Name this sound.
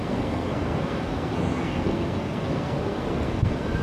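wind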